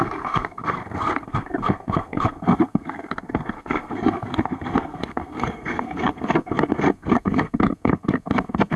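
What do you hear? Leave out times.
Handling noise on the camera's microphone: a dense, irregular run of scrapes, rubs and knocks as the camera is moved about against cloth.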